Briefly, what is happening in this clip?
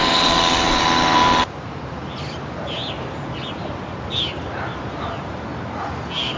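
City street traffic running steadily, swelling as a large vehicle passes close by with a whine.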